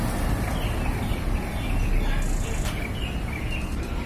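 Small birds chirping repeatedly over a steady low outdoor rumble.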